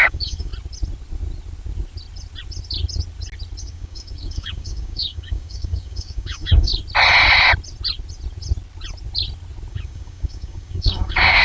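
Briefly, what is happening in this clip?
Barn owl nestlings begging for food.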